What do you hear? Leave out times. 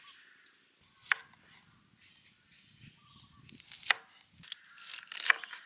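Chef's knife cutting a red shallot and garlic cloves on a wooden cutting board.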